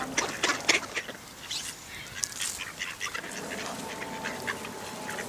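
Mallard ducks quacking as a crowd of them is fed, with many short clicks and rustles among them.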